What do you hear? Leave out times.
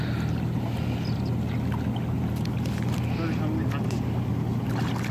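Men wading and groping by hand in shallow muddy river water.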